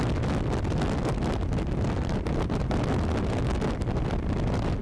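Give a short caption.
Steady road and wind noise from a car driving at highway speed, with wind buffeting the phone's microphone.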